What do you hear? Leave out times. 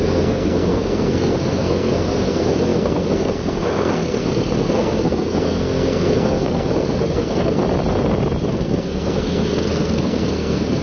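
Motorcycle engine running steadily at cruising speed, heard from the rider's own bike as a continuous low hum with little change in pitch.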